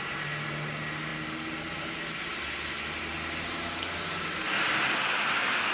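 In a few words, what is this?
vehicle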